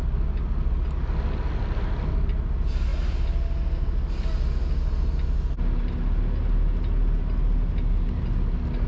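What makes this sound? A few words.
semi truck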